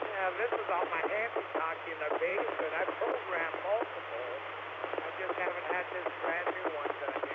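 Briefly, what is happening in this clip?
An amateur radio operator's voice received over the club's FM repeater, sounding thin and narrow like radio audio, with a faint steady low tone around 100 Hz underneath, the repeater's sub-audible CTCSS tone.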